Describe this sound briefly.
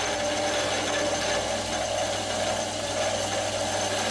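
Milling machine running.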